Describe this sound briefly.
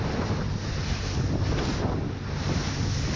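Amur motorboat running fast over choppy river water: a steady motor drone under the rush of hull, spray and waves. Heavy wind noise on the microphone.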